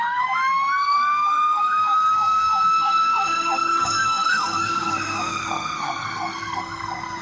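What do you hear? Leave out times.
Fire engine siren on an emergency run, coming closer and passing: a slow rising-and-falling wail.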